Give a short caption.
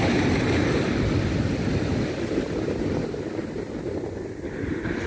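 Small surf breaking and washing up a sandy beach.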